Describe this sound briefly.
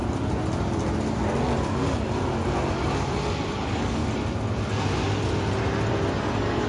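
Dirt late model race cars running hot laps on a dirt oval, their V8 engines rising and falling in pitch as they accelerate down the straights and lift for the turns.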